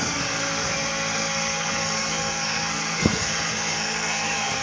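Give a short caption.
Mazda 3 car engine cold-starting at about −4 °C. A few short clicks come first.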